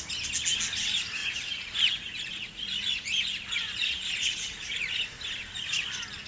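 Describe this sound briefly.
A flock of budgerigars chirping and chattering in an aviary.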